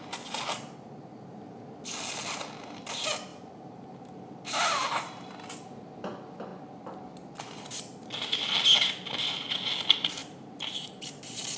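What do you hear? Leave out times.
Surgical suction drawing blood from an open nasal cavity in irregular hissing, slurping bursts, one sliding down in pitch.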